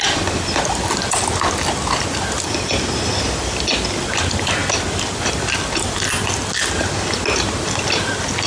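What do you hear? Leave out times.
A woman chewing a mouthful of cheese, pork-loin and pineapple pizza close to the microphone: irregular, quiet wet mouth clicks, with a few sharper ones scattered through.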